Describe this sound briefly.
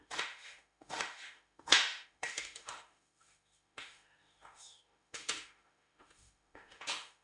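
Kitchen knife peeling the ridged skin off a luffa gourd (petola) on a plastic cutting board.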